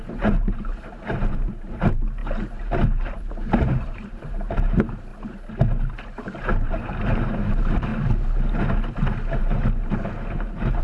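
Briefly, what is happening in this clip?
An Optimist dinghy's hull under sail, with water slapping and splashing against it and frequent short knocks through a low, muffled rumble of water and wind.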